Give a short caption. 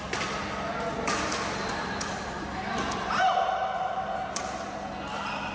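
Badminton rally.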